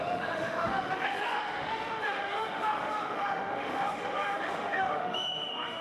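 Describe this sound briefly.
Voices calling out in a large, echoing sports hall during a wrestling bout.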